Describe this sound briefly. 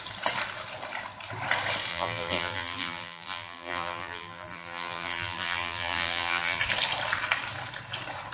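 Pieces of mutton liver sizzling and bubbling in hot oil in a wok, spluttering in the water they give off as they fry, with a spatula stirring them now and then.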